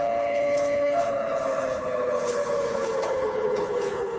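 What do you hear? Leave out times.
A wailing siren with a two-note chord.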